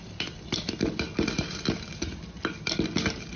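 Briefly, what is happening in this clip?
Popcorn kernels popping in a covered pan.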